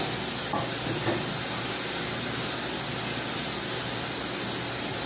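Three light knocks in the first second and a half, from a glass cup as it is tipped to empty wheat flour into a baking dish, over a steady background hiss.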